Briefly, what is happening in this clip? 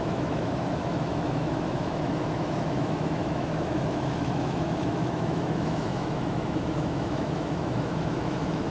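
Steady low mechanical rumble with a faint hum in it, holding level without change.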